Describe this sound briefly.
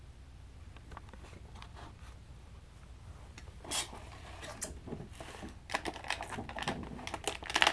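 Stiff clear plastic packaging crinkling and crackling as an action figure is pried out of its tray. A few faint clicks come first.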